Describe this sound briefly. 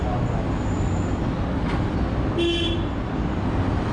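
Busy street traffic rumbling steadily under background voices.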